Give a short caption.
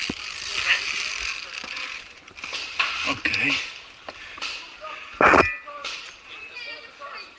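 Metal safety carabiners clicking and scraping along a steel belay cable, with rope netting rustling as a climber works through a net obstacle on a rope course.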